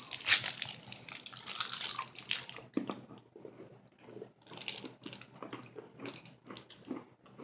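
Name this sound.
candy wrapper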